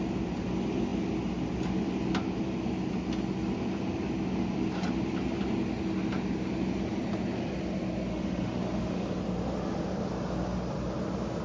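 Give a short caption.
JCB 3DX Super backhoe loader's diesel engine running steadily while it digs, with a few faint sharp clicks along the way.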